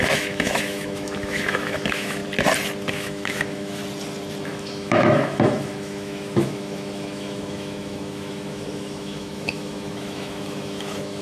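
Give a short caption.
Kitchenware clinking and knocking.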